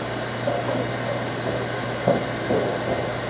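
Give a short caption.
A steady fan-like hum and hiss.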